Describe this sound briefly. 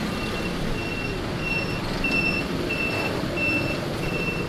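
Road traffic passing close by, with engines and tyres swelling and fading as cars and a bus go past.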